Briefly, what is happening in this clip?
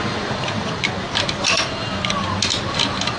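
Irregular sharp metallic clicks and taps of spanners working the brake adjuster bolt on a Honda Activa scooter's drum brake, as the brake is tightened. A low steady hum runs underneath.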